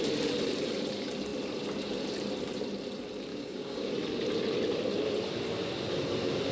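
Steady rushing drone of kitchen machinery, dipping slightly about three seconds in.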